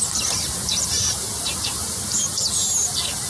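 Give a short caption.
Meadowlark singing.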